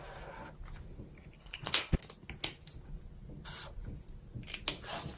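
Zebra Mildliner highlighter's chisel tip dragged across planner paper in a faint scratchy stroke lasting about a second, then scattered light clicks and taps as the marker is capped and handled.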